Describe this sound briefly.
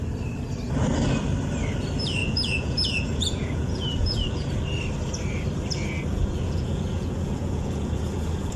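Small birds chirping in two spells over a steady low rumble from a passenger train pulling away down the line.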